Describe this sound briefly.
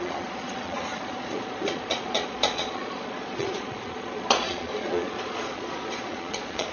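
Dal bhalle frying in hot oil in a steel kadhai, a steady sizzle, with a few sharp clinks of a metal slotted spoon against the pan as the browned fritters are lifted out.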